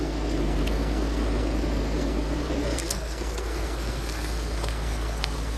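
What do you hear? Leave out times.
Steady outdoor ambience: a continuous low rumble under an indistinct murmur of several people talking.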